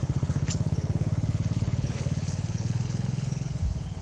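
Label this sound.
vehicle engine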